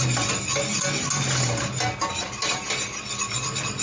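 Wire whisk stirring a butter-and-flour roux in a stainless steel saucepan, with irregular clinks and scrapes of the wires against the pan as the flour cooks.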